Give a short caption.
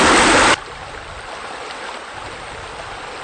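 Running and splashing water of pool fountains and spillways, a steady rush.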